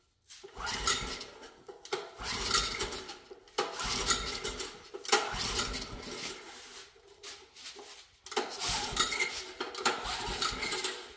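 Recoil starter of a small Honda generator engine pulled over and over in four spells, the engine cranking without starting. The engine has sat unused for a year.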